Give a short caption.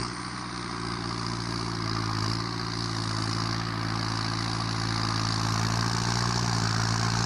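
Kubota tractor's diesel engine fitted with a loud aftermarket exhaust, running under load as it works soil.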